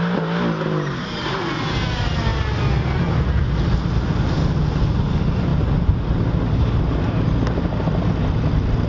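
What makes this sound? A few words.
car burnout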